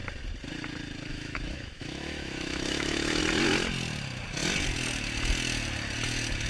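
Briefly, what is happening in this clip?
Yamaha SR500's single-cylinder four-stroke engine being ridden hard, the revs climbing and dropping back again and again through the gears. Short knocks and rattles come through between the rev sweeps.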